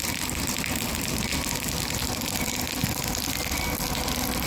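Rain falling, with scattered sharp ticks of raindrops striking close by.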